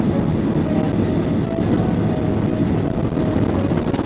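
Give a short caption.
Cabin noise of a Boeing 737-800 with CFM56 engines rolling along the runway: a loud, steady engine roar and rumble.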